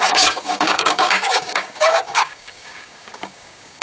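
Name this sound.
CD case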